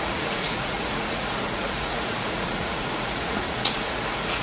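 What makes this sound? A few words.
noodle slurping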